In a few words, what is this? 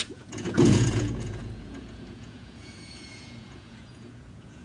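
basketball hoop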